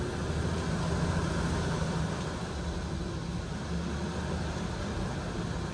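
Tractor's diesel engine running steadily under load as it tows a loaded trailer through deep floodwater, with the steady rush and splash of water against the tractor's front.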